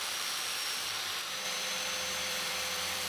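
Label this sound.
angle grinder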